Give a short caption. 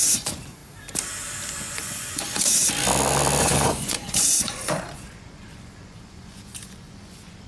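Automatic glove label-sewing machine working through a cycle.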